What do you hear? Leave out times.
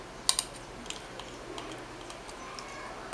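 Side cutters snipping the excess component leads off a soldered circuit board: a string of sharp, irregularly spaced clicks.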